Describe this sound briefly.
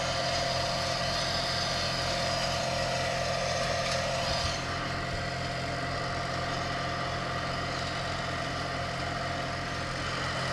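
Steady engine drone.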